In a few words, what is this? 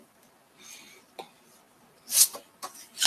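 paper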